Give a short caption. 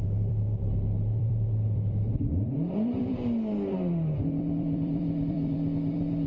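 Fiat Seicento's 1.4 16v T-Jet turbo four-cylinder engine heard from inside the cabin: it runs at a steady pitch.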